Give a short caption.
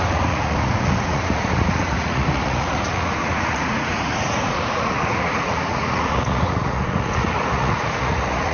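Steady road traffic, cars passing on a multi-lane street.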